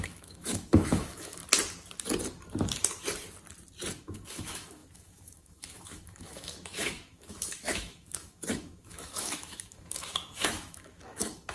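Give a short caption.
Hands squeezing, folding and stretching a large mass of glossy slime in a glass dish: irregular runs of wet clicks, crackles and air-bubble pops, with short quiet pauses between handfuls.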